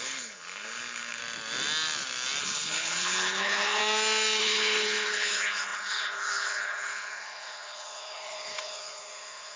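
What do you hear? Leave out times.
Two-stroke .40-size glow engine of a radio-controlled high-wing trainer plane.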